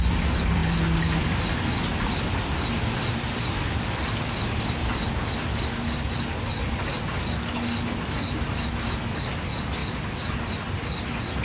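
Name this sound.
cricket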